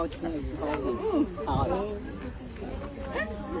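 Insects droning in the forest: one steady, high-pitched, unbroken tone, heard under people talking, with a laugh near the end.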